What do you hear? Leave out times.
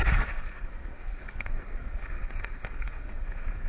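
Muffled steady hiss through a dog-mounted GoPro's housing.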